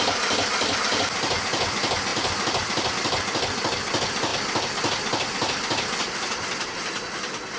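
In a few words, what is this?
diesel engine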